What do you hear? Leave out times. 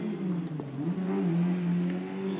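Race car engines on a dirt oval, revving hard and falling away again and again as the cars slide through the corners.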